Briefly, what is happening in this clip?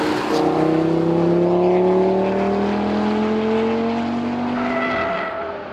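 Audi TT RS prototype's turbocharged five-cylinder engine accelerating hard past on track, its pitch rising through the revs several times over as the car passes again.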